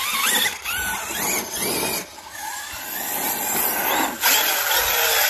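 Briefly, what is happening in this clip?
Several large brushless electric RC cars driving on a dirt jump track: motors whining up and down in pitch as they accelerate and rev, with tyres scrabbling on the dirt and repeated sharp knocks from landings and hits.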